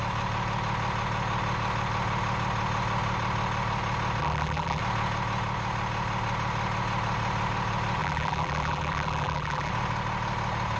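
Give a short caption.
A steady machine hum from the parked motorhome, the kind of running engine or motor that powers its leveling system.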